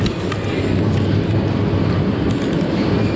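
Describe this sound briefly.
Shopping cart rolling steadily over a smooth tiled supermarket floor, a continuous low rumble with a few light clicks and rattles from the cart and basket.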